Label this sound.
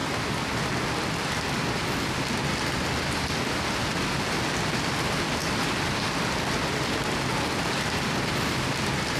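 rain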